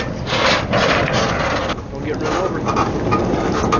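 Indistinct talking with a few light knocks, over a steady background hiss.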